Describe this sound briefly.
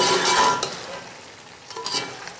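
Beef pieces with garlic frying in hot oil and fried onions over a full flame, sizzling steadily while being stirred for browning. A spoon scrapes and clatters against the pot in loud bursts.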